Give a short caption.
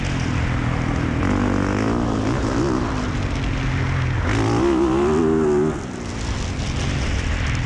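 2020 Yamaha YZ450F's single-cylinder four-stroke engine ridden hard on a motocross track, the revs climbing and falling over and over with the throttle.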